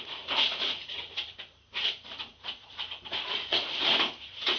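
Rummaging for a spare screw: an irregular run of small clicks, knocks and rattles of hard little objects being handled, with a sharp click at the very end.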